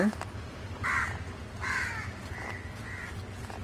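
A bird calling outdoors: four short calls from about a second in to just past three seconds, each roughly half a second to a second apart.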